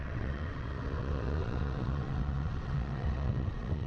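Motorcycle running at road speed, heard as a steady, loud rush of engine drone and wind noise on the microphone.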